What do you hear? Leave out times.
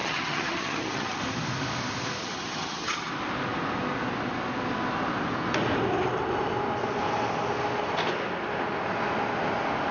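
Plasma torch of a CNC pipe cutting and beveling machine hissing as it cuts a large-diameter steel pipe.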